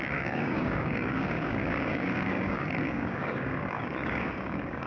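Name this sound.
motocross bikes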